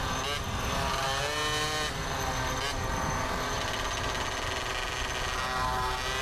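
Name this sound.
moped engine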